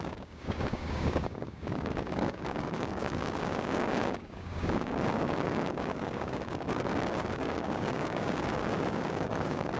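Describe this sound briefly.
Motorcycle riding at speed, wind rushing over the microphone with engine and road noise beneath.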